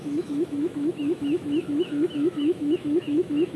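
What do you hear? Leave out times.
Caged decoy quail calling.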